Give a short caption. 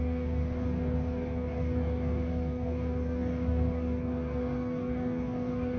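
Scania K230UB bus's five-cylinder diesel engine running steadily under load on a hill climb.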